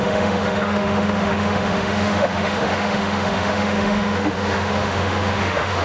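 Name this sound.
tractor engine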